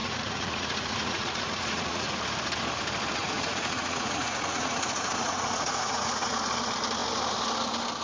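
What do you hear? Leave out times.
Tractor engine running under load with a front-mounted wheat reaper's cutter bar clattering as it cuts standing wheat.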